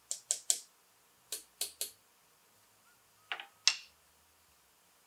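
Small hammer tapping small nails into a wooden glazing bead to start them: light, sharp taps in three short groups, with pauses between.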